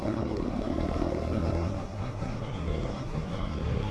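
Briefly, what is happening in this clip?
Single-cylinder engine of a Bajaj Dominar 400 motorcycle, heard from the rider's seat at road speed.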